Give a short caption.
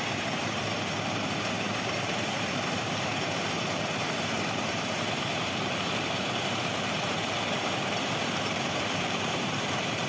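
FRM-85F formation rehabilitation machine working on the track, a steady, loud, heavy mechanical running noise with a deep hum underneath that does not change.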